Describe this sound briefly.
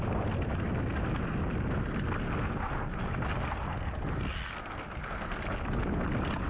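Mondraker Crafty Carbon XR electric mountain bike descending a loose, rocky dirt trail at speed: continuous tyre noise on gravel and the rattle of the bike over bumps, with frequent sharp knocks. Heavy wind buffeting on the microphone.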